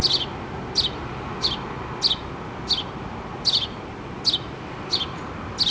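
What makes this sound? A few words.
sparrow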